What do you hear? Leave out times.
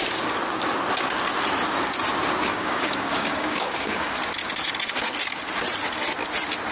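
Cardboard packaging being handled: rustling, scraping and sharp knocks as an RC truck is lifted out of its box and the cardboard packing inserts are pulled off its sides.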